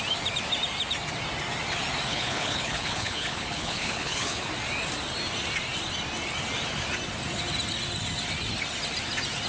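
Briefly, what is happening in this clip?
A large roosting flock of birds calling all at once: a dense, continuous chatter of short, squeaky chirps and whistles.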